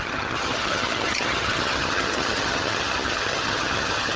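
Steady rush of water pouring over a small pond's dam spillway into the pool below. A single short, sharp click about one and a half seconds in.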